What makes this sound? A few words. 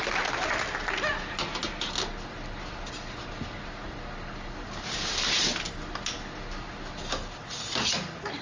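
grater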